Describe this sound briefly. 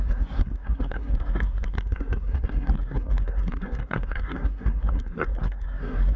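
Wind buffeting the microphone of a camera on a slalom windsurfing rig as the board planes at speed, with the board slapping over chop and spray hissing.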